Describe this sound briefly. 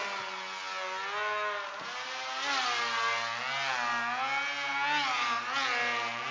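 Electric motor and propeller of a small Nippel 4D indoor aerobatic RC foam plane, whining and constantly rising and falling in pitch as the throttle is worked.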